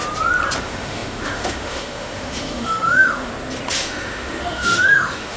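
A bird calling three times, each a short call that rises and then falls in pitch, with a light knock about four seconds in.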